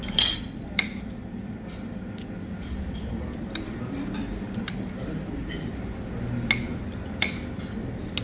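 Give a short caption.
Metal spoon and fork clinking and scraping against a ceramic plate, with scattered sharp clinks.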